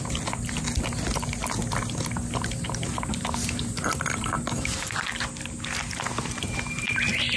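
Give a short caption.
A cat lapping cat milk from a bowl: a run of quick, small wet licking ticks.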